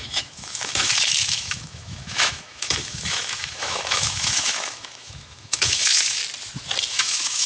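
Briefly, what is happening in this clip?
Black plastic around a shrub's root ball crinkling and tearing as gloved hands work it.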